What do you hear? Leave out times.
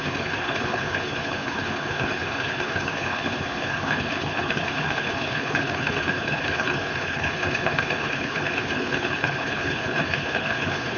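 Vargo Triad titanium alcohol stove burning steadily under a pot of water heating toward the boil: an even, unbroken rumbling hiss.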